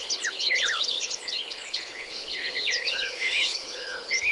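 Small birds chirping outdoors: many short, high, quickly sweeping chirps in irregular flurries over a faint background hiss.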